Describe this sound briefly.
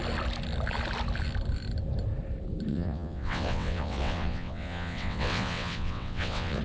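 A hooked redfish thrashing and splashing at the surface of shallow water while being fought on a fishing rod, in irregular splashes throughout.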